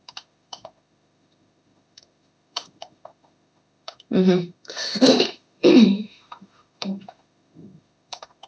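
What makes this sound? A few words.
whispering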